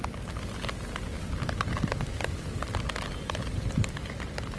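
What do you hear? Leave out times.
Open cooking fire crackling with many small sharp pops, over a steady low rumble.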